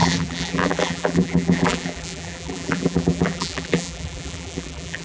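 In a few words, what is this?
spoon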